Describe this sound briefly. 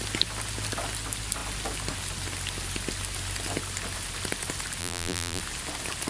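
Rain falling: a steady hiss with many scattered drip ticks, over a low hum.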